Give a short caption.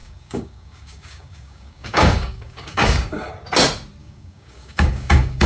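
Heavy knocks and clunks of a BMW E46 strut assembly being worked up into place against the car's strut tower while its top is lined up. There are a few light clicks.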